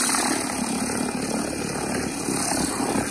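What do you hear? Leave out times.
Pressure washer spraying its jet into a wash bucket of soapy water, filling it and whipping up suds: a steady hissing rush of spray and churning water.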